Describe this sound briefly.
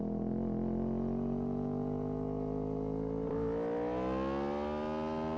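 Honda VFR800 Interceptor's V4 engine through a Two Brothers Racing aftermarket exhaust, its revs rising and falling as the bike is ridden hard through a string of bends.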